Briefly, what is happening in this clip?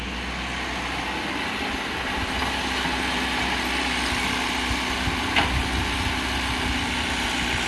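Caterpillar 312 hydraulic excavator's diesel engine running steadily while it digs, with irregular sharp knocks and clanks from the bucket and boom working the soil.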